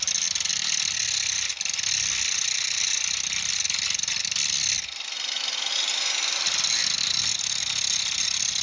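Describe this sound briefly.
Angle grinder grinding a steel bracket held in a vise, running steadily with a few short breaks, to prepare the broken bracket for welding.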